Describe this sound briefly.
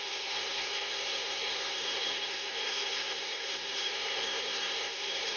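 Cordless drill running steadily with an arrowhead (spear-point) tile bit boring into ordinary ceramic tile: a steady motor whine over the gritty hiss of the bit grinding through the tile.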